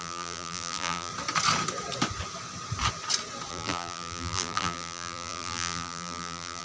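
Irregular clicks and knocks of a CRT TV's circuit board and its wiring being handled and shifted on a workbench, over a faint steady high whine.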